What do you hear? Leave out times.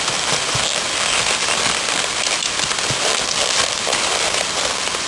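Two horses stepping and shuffling on packed dirt, with scattered light clicks, over a steady hiss.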